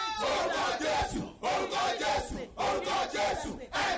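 A man and a woman shouting prayers loudly together, their raised voices overlapping.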